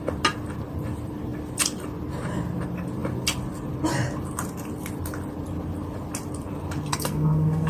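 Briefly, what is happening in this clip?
Close-miked mukbang eating: a person biting and chewing food, with scattered sharp crunches and mouth clicks over a faint steady hum.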